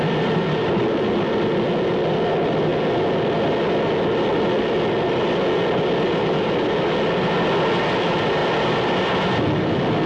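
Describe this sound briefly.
Steady, loud roar of gas rushing from a blown-out oil well, unbroken.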